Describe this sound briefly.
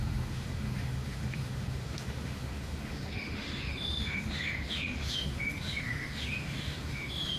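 Steady rain falling.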